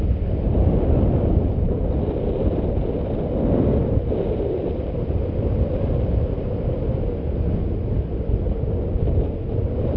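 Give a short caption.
Wind rushing over a camera microphone during paraglider flight: a steady, low rushing rumble that swells and dips slightly.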